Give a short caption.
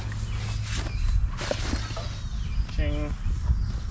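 Steady wind rumble on the microphone outdoors, with footsteps and scattered clicks and knocks from players moving around a concrete tee pad.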